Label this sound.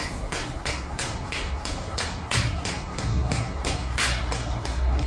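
jump rope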